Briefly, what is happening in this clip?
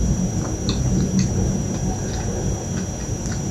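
Close-miked chewing of flaky milk pie pastry: small mouth clicks and smacks scattered throughout.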